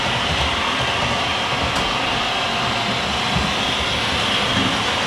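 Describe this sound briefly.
Sound-fitted OO gauge model Class 55 Deltic locomotives running round the layout, their onboard speakers playing the Napier Deltic diesel engine sound along with the rumble of wheels on the model track. It is loud as a locomotive passes close, fades as it moves away, swells again.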